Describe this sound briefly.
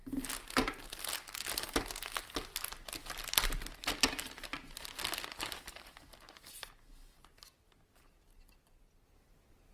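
Clear plastic parts bags crinkling and rustling as they are handled and lifted out of a cardboard kit box, with the box shifted and a few sharp clicks. The rustling comes in bouts.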